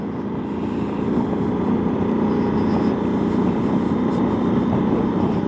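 Yamaha XT1200Z Super Tenere's parallel-twin engine running under way, mixed with wind rush, heard through a microphone inside the rider's helmet. It grows louder over the first second or so, then holds steady.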